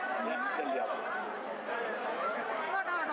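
Dense crowd of many people talking at once, a steady babble of voices, with one man's voice rising louder near the end.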